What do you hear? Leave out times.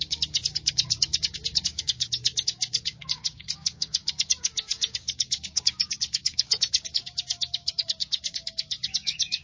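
A prinia giving its rapid 'klik' call: a fast, unbroken run of sharp, dry clicks. A few short chirping notes are mixed in over the clicks.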